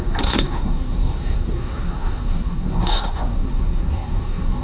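Socket ratchet clicking in two short bursts, about half a second in and again about three seconds in, as a 4G63 engine's crankshaft is turned by hand to bring cylinder number one to top dead center.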